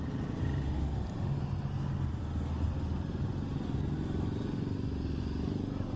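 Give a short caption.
A line of small motorcycles riding slowly past one after another, their engines running at low speed in a steady rumble.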